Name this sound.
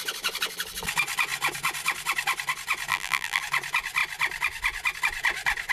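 hand saw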